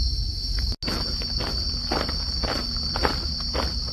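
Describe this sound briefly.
A steady, high-pitched chorus of insects chirring throughout.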